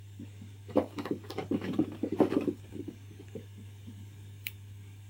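Ragdoll kitten's paws thumping and scrabbling on carpet in a quick flurry of soft footfalls as it pounces and runs, lasting about two seconds near the middle. A low steady hum sits underneath, and there is a single sharp click near the end.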